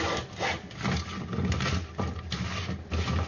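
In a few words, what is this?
food tossing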